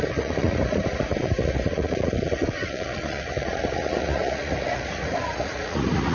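Wind buffeting the microphone, with the rumble of a vehicle travelling on a dirt road: a dense, low, uneven noise with no clear engine note.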